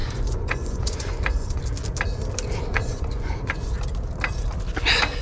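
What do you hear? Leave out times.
Hydraulic floor jack being pumped to lift a car.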